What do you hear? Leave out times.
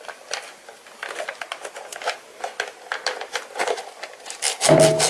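The plastic housing of a 2010 Hyundai Santa Fe HVAC control panel being handled and pressed together.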